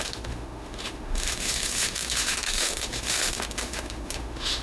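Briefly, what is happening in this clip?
Foil wrappers of 2022 Bowman Jumbo baseball card packs crinkling and tearing as the packs are ripped open, in a run of short, irregular rustles.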